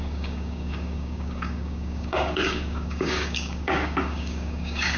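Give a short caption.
Wooden ladle stirring thick spicy rice cakes in an electric cooking pot.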